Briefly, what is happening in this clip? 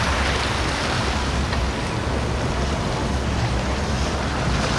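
Motor yacht engines running with a low rumble under the rush of wake and choppy water.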